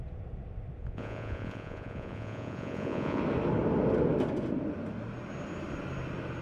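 Roadside traffic noise, with a vehicle passing by that swells and fades about halfway through, over a steady low engine hum.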